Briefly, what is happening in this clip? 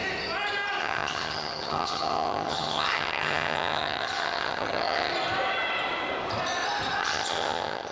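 Live basketball game in an indoor arena: a basketball bouncing on the hardwood court and players' and crowd voices shouting and calling, echoing in the hall.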